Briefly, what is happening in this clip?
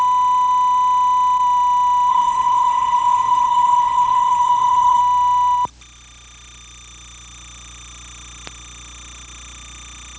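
Bars-and-tone reference tone at the head of a videotape.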